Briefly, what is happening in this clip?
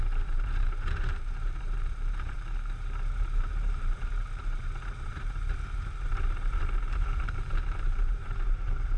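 A touring motorcycle cruising steadily along a highway: constant wind rumble on the microphone over engine and road noise, with no change in speed.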